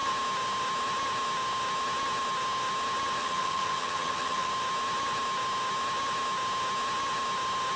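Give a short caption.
A man's scream drawn out into one unbroken, unchanging high-pitched wail with no pause for breath, artificially prolonged.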